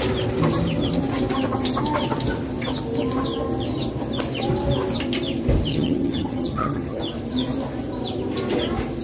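A bird calling over and over in short, high chirps that each fall in pitch, about two to three a second, over a low steady background.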